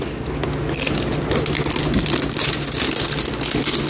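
A cardboard trading-card hanger box being torn open by hand: the paperboard flap crackles and tears in many short snaps, starting about a second in.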